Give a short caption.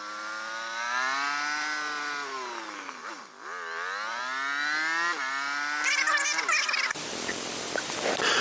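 Motorcycle engine running on the move.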